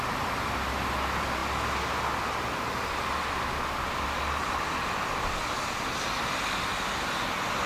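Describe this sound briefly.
Tram running along its track with a steady rumble of wheels and motor, slowly getting quieter over the stretch.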